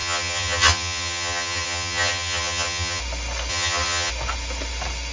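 A single sharp click about half a second in, then faint small ticks, as the DVD drive of a Dell OptiPlex 7010 small-form-factor PC is pulled loose from its drive bay.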